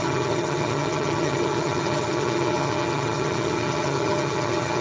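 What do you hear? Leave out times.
Milling machine spindle running steadily, a 9/64-inch carbide end mill cutting into the steel receiver ring to enlarge a 6-48 scope base hole for 8-40 screws.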